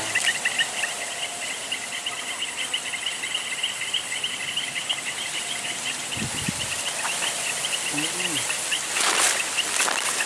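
Insects chirping steadily in a fast pulsing trill, several chirps a second, over a soft outdoor hiss as light drizzle falls on a pond. About nine seconds in, a short sharp burst of noise, followed a second later by a smaller one.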